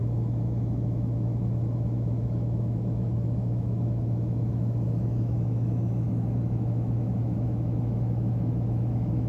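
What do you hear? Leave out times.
Boeing 767-300ER jet engines heard from inside the cabin by the wing during the climb after takeoff: a loud, steady drone with a strong low hum that holds unchanged.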